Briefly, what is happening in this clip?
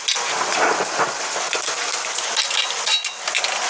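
Metal tools and small parts clinking and clattering while bolts are loosened and parts removed on a small engine, with many scattered sharp clicks and knocks.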